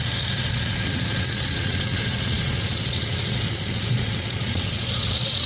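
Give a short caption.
Small electric motors of a BuWizz-powered LEGO Technic RC truck running steadily: a high whine that wavers slowly in pitch over a low hum.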